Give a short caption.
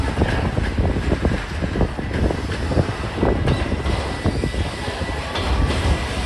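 Freight train of autorack cars rolling past, steel wheels on the rails making a steady rumble with a continuous run of clicks and clacks over the joints.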